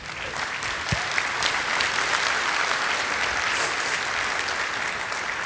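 An audience applauding: dense, steady clapping from many hands that starts at once and holds level throughout.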